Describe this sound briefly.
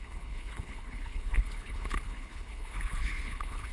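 Wind rumbling on an action camera's microphone while riding a bicycle along a gravel road, with steady tyre noise on the loose surface and scattered short knocks and rattles from the bike over bumps.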